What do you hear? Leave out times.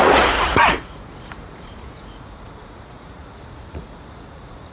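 A steady high, insect-like chirring, broken by two loud harsh noisy bursts, the first with a falling pitch, and a flurry of short clicks and scrapes between them.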